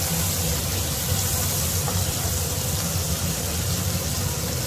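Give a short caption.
Marinated beef slices sizzling steadily in bubbling butter in a nonstick frying pan, an even frying hiss with a steady low hum underneath.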